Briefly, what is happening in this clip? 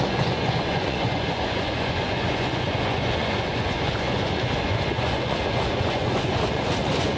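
Freight wagons of a long broad-gauge freight train rolling past close by: a steady, loud rumble with the clickety-clack of wheels over the rail joints.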